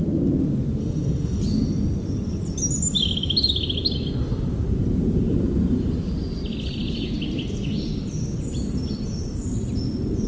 Oud-Heverlee, Belgium - Meerdaalbos
Into the huge forest called Meerdaalbos, the European Robin singing, and planes takeoffs.
29 March, 10:40